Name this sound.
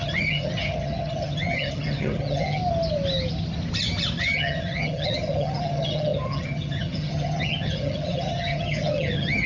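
birds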